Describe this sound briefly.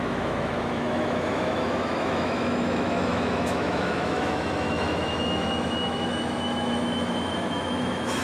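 NJ Transit push-pull train of Comet coaches passing at speed, its wheels rumbling on the rails.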